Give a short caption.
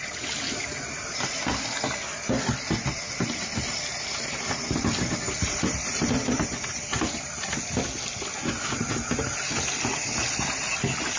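Hot water tap running in a steady stream into a stainless steel sink, splashing over a plastic washing machine detergent drawer being rinsed.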